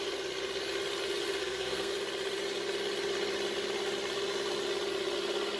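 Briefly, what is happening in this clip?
Backhoe loader's diesel engine running under load as it pushes sand with its front bucket.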